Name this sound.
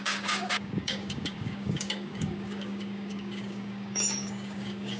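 ratchet wrench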